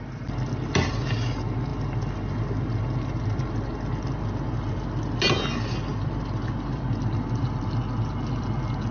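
Mapo tofu being ladled onto ramen in soup, with wet pouring and splashing and a metal ladle knocking sharply against the pan twice, plus a fainter knock near the end, over a steady low hum.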